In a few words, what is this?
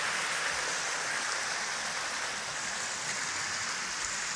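weir overflow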